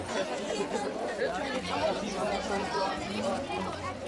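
Overlapping chatter of a group of children talking at once.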